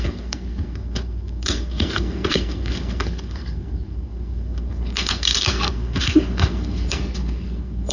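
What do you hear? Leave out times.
A stack of glossy Stadium Club football trading cards being thumbed through and peeled apart one by one: irregular soft clicks and slaps of card on card, some cards sticking together.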